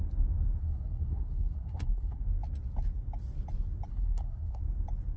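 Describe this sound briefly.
Steady road and engine rumble heard inside a moving car's cabin.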